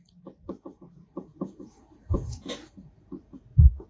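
A marker pen writing on a white board: short scratches and taps of the tip, several a second. A couple of louder low thumps come about halfway and near the end.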